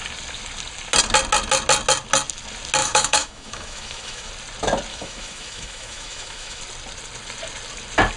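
Beef pieces in curry masala sizzling steadily as they fry in a stainless steel pot. A metal spoon clinks against the pot in a quick run of about ten taps between roughly one and three and a half seconds in, knocking ground green seasoning off the spoon, then knocks twice more later on.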